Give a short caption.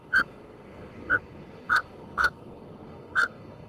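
Short, sharp animal calls repeating at uneven intervals, eight in all, each brief and clipped.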